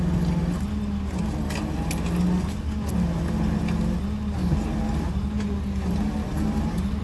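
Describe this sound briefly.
Truck engine running steadily.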